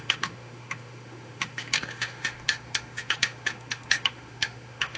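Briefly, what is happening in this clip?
Small plastic stirring spoon clicking quickly and irregularly against the walls of a plastic toy water tank as powder is stirred into the water. Faint.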